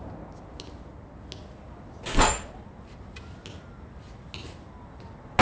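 A door's lever latch clicks sharply about two seconds in as it is opened, and the door shuts with a loud knock near the end, over a low steady room hum.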